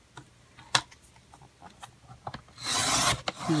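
Sliding paper trimmer cutting through a sheet of cardstock: a quick rasping stroke of under a second near the end, after two sharp clicks in the first second as the paper and cutter are set.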